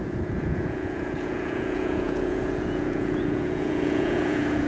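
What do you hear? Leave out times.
Wind buffeting the microphone.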